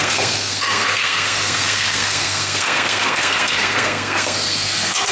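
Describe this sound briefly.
Automatic cap-and-insert assembly machine running: a steady hum from its vibratory feeders under continuous clatter of parts and hissing.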